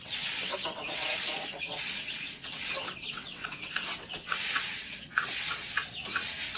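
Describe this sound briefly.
Chickens clucking and chicks peeping in a coop.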